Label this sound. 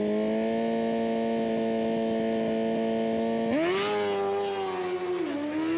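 motorcycle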